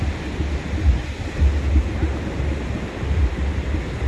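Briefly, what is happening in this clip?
Wind buffeting the microphone in uneven low gusts, over the steady noise of surf breaking on a sandy shore.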